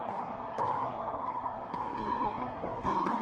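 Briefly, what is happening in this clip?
Racquetball rally.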